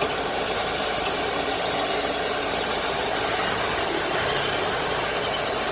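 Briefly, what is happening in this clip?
Komatsu PC78US-6 excavator's diesel engine running steadily while it works, loading soil into a dump truck.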